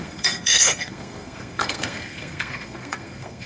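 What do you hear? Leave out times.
Metal ladle scraping and clinking against a pot and a ceramic bowl as braised goat and beans are spooned out.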